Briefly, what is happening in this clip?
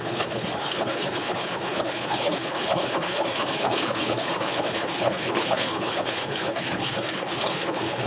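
Small steel scratch-stock cutter blade rubbed back and forth on an oiled Washita stone.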